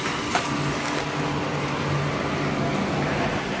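A faint, steady low hum, with a light click about half a second in.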